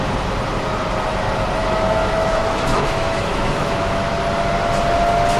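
JR 719 series electric multiple unit running, heard from inside the car: a steady rumble of wheels on rail under a faint whine that rises slowly in pitch as the train speeds up, with a few short clicks.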